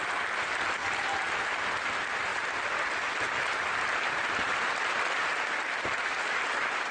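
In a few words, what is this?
applause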